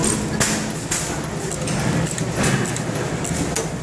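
Vertical stationary gas engine running, with a steady low chug and a few sharp metallic clacks from its valve gear and igniter linkage at uneven intervals.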